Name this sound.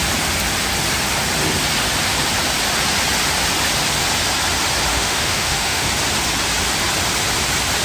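rain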